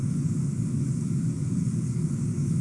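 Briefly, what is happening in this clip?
Steady, unbroken rushing noise with a low rumble and a fainter hiss above it, with no separate sounds standing out.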